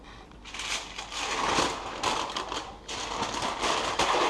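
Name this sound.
aluminium foil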